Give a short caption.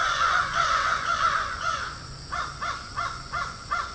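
Crows cawing faintly in runs of quick repeated caws.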